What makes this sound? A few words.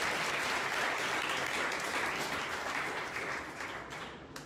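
audience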